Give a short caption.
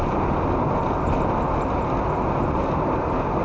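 Steady road and engine noise heard from inside a car cruising on a motorway.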